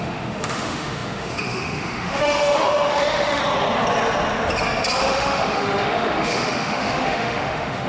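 Badminton rally in a large echoing sports hall: several short, high squeaks of court shoes on the floor and a few sharp racket hits on the shuttlecock, over a steady din of voices from the hall.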